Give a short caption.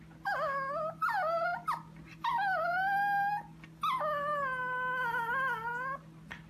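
Chihuahua whining.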